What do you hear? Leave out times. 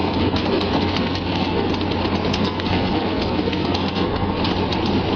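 A mass of fish thrashing and splashing in a packed net, over the steady low running hum of a boat's outboard motor.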